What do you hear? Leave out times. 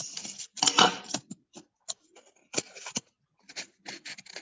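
Scissors snipping through chart paper in short irregular runs of cuts, with dead silence between the runs.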